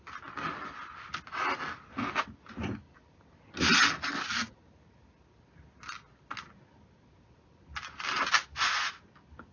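Hands handling and laying down tatted-lace doilies on a tabletop: several short rustling, scraping bursts, the loudest about three and a half seconds in.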